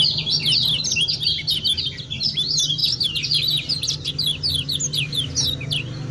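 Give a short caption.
Lemon-bellied white-eyes (kecial kuning) singing: fast runs of high-pitched twittering chirps, several birds overlapping, in a dense chorus.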